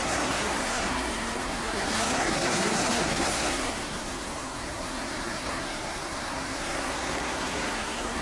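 Ocean surf breaking and washing up on a beach, a steady rushing hiss that swells a little about two and a half seconds in.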